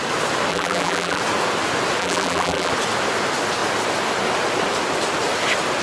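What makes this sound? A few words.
ambience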